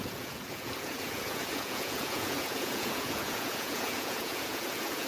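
Heavy rain falling steadily on grass, puddles and trees: an even, unbroken hiss.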